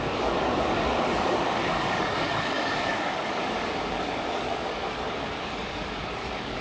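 EF65 electric locomotive passing through, a steady rush of wheel and rail noise that is loudest about half a second in and slowly fades as it moves away.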